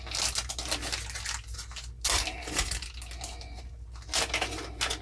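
Paper and plastic packaging of a replacement revolver mainspring rustling and crinkling as the packet is handled and opened, with a single sharp click about two seconds in.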